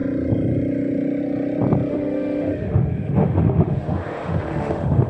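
Motorcycle riding at a steady speed, its engine giving an even hum. About two and a half seconds in, the hum gives way to a choppy low rumble of wind and road noise.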